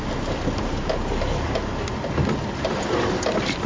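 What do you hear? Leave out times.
Subaru's 2.5-litre SOHC flat-four engine running steadily as the car crawls along a rough dirt trail, heard from inside the cabin.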